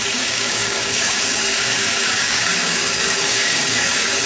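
Bathroom sink tap turned on suddenly, water running in a steady stream into the basin.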